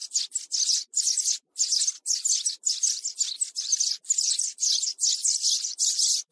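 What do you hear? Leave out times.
House sparrow chirping without a break.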